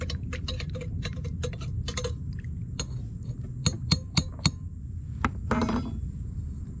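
Metal spoon clinking against a metal camp mug while stirring coffee: a quick run of light clinks, then four sharper taps about three and a half to four and a half seconds in, and a short scrape near the end. A steady low rumble runs underneath.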